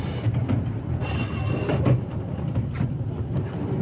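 Miniature railway train running along its track, heard from on board: a steady low rumble of wheels on rail with a few sharp clicks, about three seconds in and near the end.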